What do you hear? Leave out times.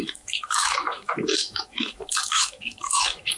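Close-miked eating of KFC food.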